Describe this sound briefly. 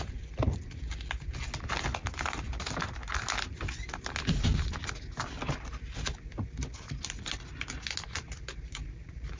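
Plastic card sleeves and binder pocket pages crinkling and rustling as photocards are handled and slid into the pockets, with many small irregular clicks and taps. The handling runs fast, as in sped-up footage.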